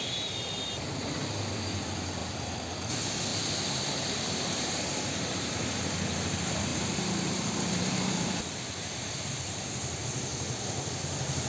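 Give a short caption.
Steady hiss of heavy rain on a street.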